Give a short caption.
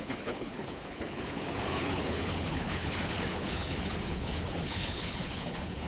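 Locomotive-hauled container freight train passing close by, its wagons' wheels rumbling and clicking rapidly over rail joints.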